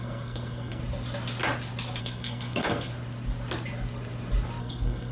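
Water being emptied from a glass jar onto potting soil in a plastic seed tray. There are a few sharp clicks and taps, the loudest about one and a half and three seconds in, over a steady low hum.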